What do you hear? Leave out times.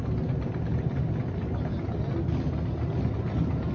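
Motorcycle engines running in the street, a steady low engine sound with no sharp revs or breaks.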